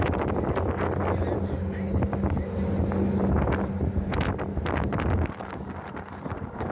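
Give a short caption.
Wind buffeting the microphone on a moving ferry's open deck, over the steady low hum of the ship's engines.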